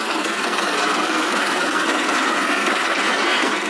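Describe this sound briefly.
Small battery-powered electric motor and plastic gearing of a toy tractor running steadily, a continuous whirring rattle with no deep engine note.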